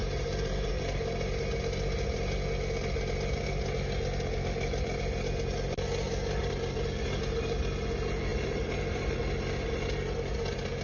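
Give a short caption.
Sea-Doo Challenger 180's 215-horsepower Rotax engine idling steadily out of the water, being flushed with a garden hose for winterizing, its cooling water splattering out of the stern onto the pavement.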